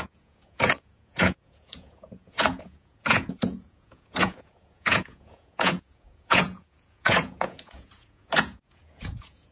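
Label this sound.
slime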